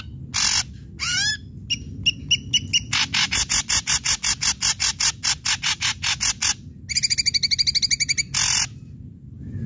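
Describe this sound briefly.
Ashy drongo singing loudly: harsh, sharp calls strung into long rapid rattling series, with whistled notes that glide up in pitch between them.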